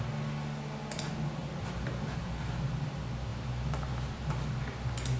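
About five light, scattered clicks from someone working a laptop's controls, over a steady low hum.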